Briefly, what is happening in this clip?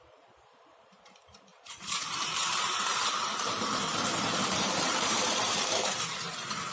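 A couple of sharp plastic clicks as a toy Osaka Metro 400 series train is set on its blue plastic track.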